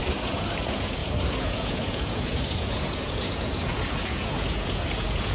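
Steady pattering hiss of falling wet snow, with faint voices in the background.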